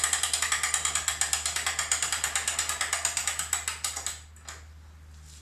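Ratchet of a hand-crank winch on a bow tillering tree clicking rapidly and evenly, about ten clicks a second, as the drawn bow is let back down. The clicking stops about four seconds in.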